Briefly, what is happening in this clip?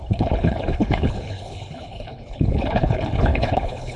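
Exhaled air bubbling out of a scuba regulator, heard underwater.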